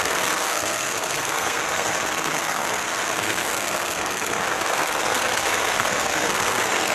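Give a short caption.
Steady, dense street noise of a procession crowd, loud and even throughout with no single sound standing out.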